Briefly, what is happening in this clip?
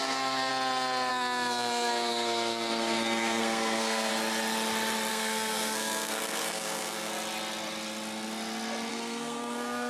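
Radio-controlled model airplane's engine running in flight, its pitch sliding down and back up several times as the plane passes and the throttle changes.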